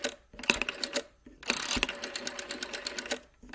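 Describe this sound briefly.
Rotary telephone being dialled: about seven digits, each a burst of clicking as the dial runs back.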